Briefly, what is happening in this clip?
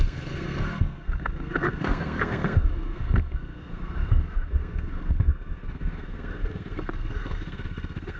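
Dirt bike engine running, rising and falling in pitch over uneven riding, with a dense low rumble and many short knocks.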